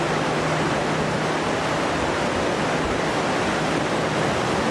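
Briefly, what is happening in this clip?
Whitewater rapids rushing loudly, with a jet boat's engine running underneath. The engine note rises and swells several times as the boat powers up through the rapid.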